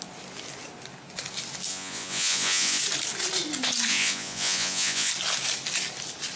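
Thin foil wrapper of a Kinder Surprise chocolate egg crinkling and tearing as it is unwrapped by hand, starting about one and a half seconds in.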